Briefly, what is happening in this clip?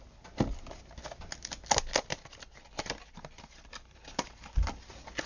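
Small cardboard blind box being opened by hand and the black foil bag inside it crinkling and rustling. The sound is a dense run of irregular crackles, with a few soft thumps.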